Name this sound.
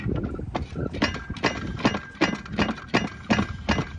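sterndrive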